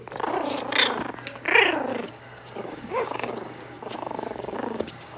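Yorkshire terrier puppies play-fighting: a run of small growls and high yelps that slide in pitch, the loudest yelp about two seconds in.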